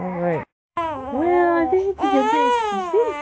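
Newborn baby crying: loud, wavering wails that start about a second in and carry on without a break.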